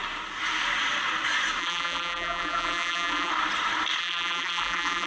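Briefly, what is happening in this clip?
Ice hockey play: skate blades scraping the ice and sticks clacking on the puck and ice.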